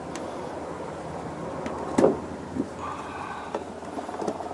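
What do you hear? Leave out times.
Small hand tools handled against a plywood panel.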